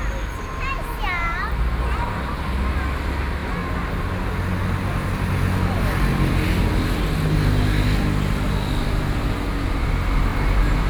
North Sichuan Road, Shanghai - on the road
Walking on the road, After driving an ambulance warning sound, Traffic Sound, Store noisy sound, Binaural recording, Zoom H6+ Soundman OKM II
Shanghai, China, 23 November 2013